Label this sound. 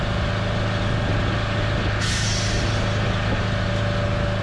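diesel engine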